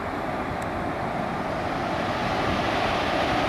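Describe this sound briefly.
WAP-4 electric locomotive hauling a long passenger train approaching, its running noise of wheels on rail growing steadily louder as it nears.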